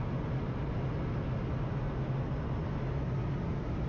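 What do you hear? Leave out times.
Steady rush of air around a glider in flight, heard from inside the closed two-seat cockpit.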